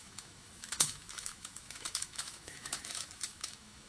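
Plastic Axis Megaminx puzzle being handled and turned, its pieces giving a run of faint clicks and rattles, the sharpest click about a second in.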